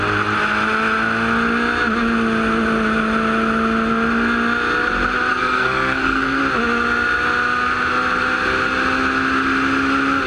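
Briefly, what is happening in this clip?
Onboard sound of a Wolf GB08 sports prototype's Honda engine at racing speed.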